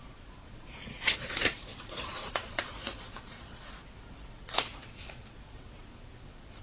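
A paper instruction leaflet rustling and crinkling as it is handled and unfolded, in a run of crisp rustles followed by one sharper crackle about four and a half seconds in.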